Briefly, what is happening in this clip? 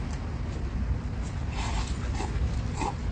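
Noodles being eaten.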